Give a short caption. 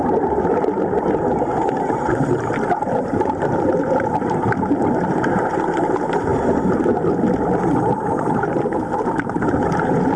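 Steady, dense bubbling and gurgling heard underwater: air bubbles streaming up from divers breathing through a surface-supplied air regulator.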